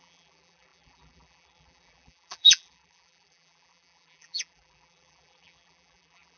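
Marmot calls: two short, sharp, high-pitched whistles that sweep downward in pitch, the first and loudest about two and a half seconds in, the second about two seconds later. These are the marmot's alarm whistles.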